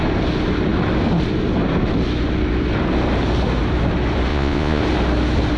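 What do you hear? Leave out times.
Boat engine running with a steady drone, with wind on the microphone.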